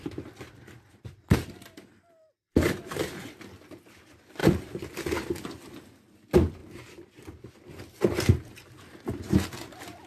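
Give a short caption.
Camper wall paneling and wooden framing being torn out by hand: irregular knocks, cracks and scraping, with short pauses between pulls.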